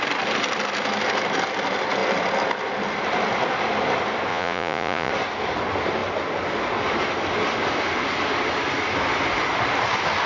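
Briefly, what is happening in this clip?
Model train running round its track.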